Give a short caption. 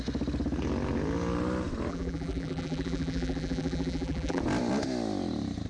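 Motorcycle engine running close to the microphone with a fast, even pulse.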